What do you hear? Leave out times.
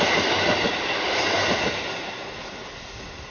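JR Shikoku electric commuter train passing close by: a steady motor whine as it approaches.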